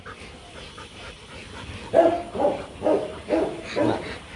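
Rottweiler barking, about five barks in quick succession, roughly two a second, starting about two seconds in.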